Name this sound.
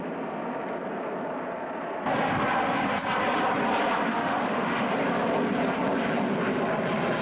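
jet aircraft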